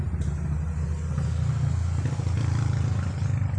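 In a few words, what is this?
vehicle engine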